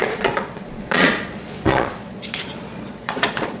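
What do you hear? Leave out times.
Hard plastic clicks and knocks as a main roller brush is seated in the underside of a Lenovo T1 Pro robot vacuum and its snap-in brush-cover frame is fitted and pressed home.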